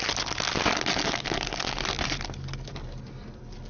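The foil wrapper of a hockey card pack is torn open and crinkled for about two and a half seconds. Then come quieter rustles and light clicks as the cards are handled.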